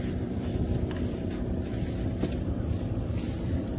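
Fishing boat's engine running with a steady low hum, with faint clicks now and then.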